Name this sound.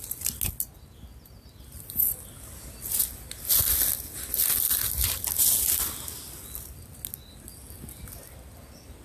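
rustling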